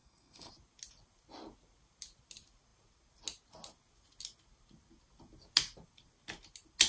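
Wooden parts and dowels of a Timberkits pelican automaton kit clicking and knocking together as a piece is worked onto the dowels by hand. Scattered, irregular faint clicks, with a few louder ones near the end.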